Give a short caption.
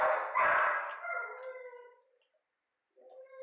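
Dogs barking and yelping in repeated bouts.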